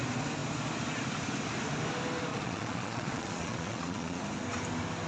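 Street traffic noise: motor vehicles running with a steady, even wash of road noise and a low engine hum underneath.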